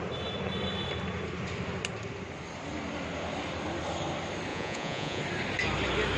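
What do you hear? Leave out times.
Road traffic: vehicle engines running steadily along a city road.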